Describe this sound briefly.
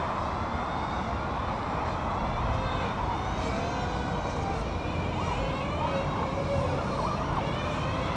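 Axial 1/10-scale RC crawler's electric motor and gearbox whining, the pitch rising and falling with the throttle as it climbs over rocks, over a steady rumble and hiss.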